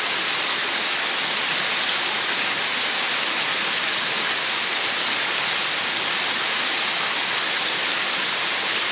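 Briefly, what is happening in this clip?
A steady, even rushing noise with a faint, thin, high whine on top. No separate scraping strokes stand out.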